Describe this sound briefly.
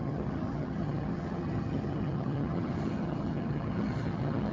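Jet engine of an F-35B Lightning II.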